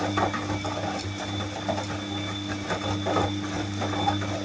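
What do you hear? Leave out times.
Siemens iQ300 front-loading washing machine running with a load of laundry turning in the drum on its newly replaced drum bearings: a steady motor hum with irregular light knocks and clicks from the tumbling load.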